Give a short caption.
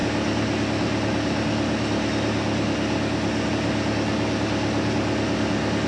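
Industrial drum wood chipper, driven by a 110 kW electric motor, running steadily with no wood being fed: a constant hum made of several steady tones over a hiss.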